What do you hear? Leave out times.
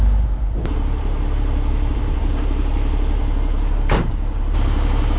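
Peterbilt semi truck's diesel engine running as the rig drives.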